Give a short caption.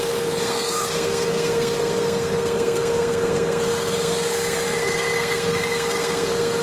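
Bandsaw running and cutting wood, the noise of the blade in the wood over a steady motor hum.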